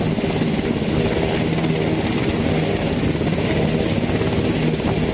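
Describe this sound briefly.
Navy H-60 Seahawk helicopter hovering low, its rotor and turbine engines running steadily and loudly.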